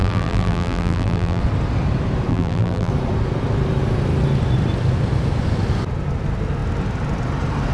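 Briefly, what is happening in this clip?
Street traffic: small motorcycle and motorcycle-tricycle engines running and passing, over steady road noise.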